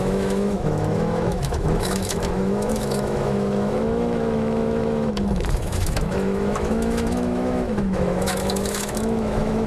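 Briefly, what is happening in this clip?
Volvo 242 Group H rally car's engine heard from inside the cabin under hard acceleration on a gravel stage. Its pitch climbs and drops again and again through gear changes and lifts, over a constant rattle and spray of gravel against the car's body.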